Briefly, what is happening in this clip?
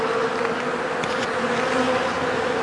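Honeybees buzzing around an opened hive, a steady hum.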